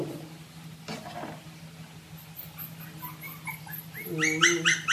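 Shih Tzu dogs whimpering and then yipping in a quick, loud run near the end, impatient for their food. Two light knocks of a serving spoon against a plastic dog bowl come in the first second or so.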